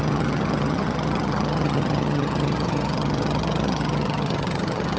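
Self-propelled petrol walk-behind lawn mower, its engine running steadily and evenly.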